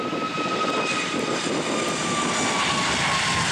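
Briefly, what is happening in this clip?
Boeing 737-8 MAX's CFM LEAP-1B turbofans at takeoff thrust as the jet rolls down the runway and lifts off.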